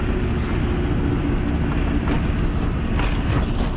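Pickup truck driving along a rough back road: steady engine and road rumble, with a few brief knocks.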